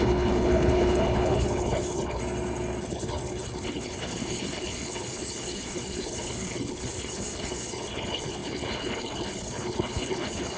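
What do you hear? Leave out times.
Benchtop drill press running with a masonry (concrete-anchor) bit grinding into the bottom of a ceramic coffee mug. A steady motor hum runs throughout.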